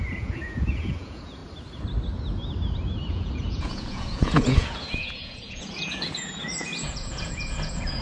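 Small birds chirping over and over in quick, short calls, busier in the second half, over a low rumble of outdoor noise on the microphone. There is a single brief knock about halfway through.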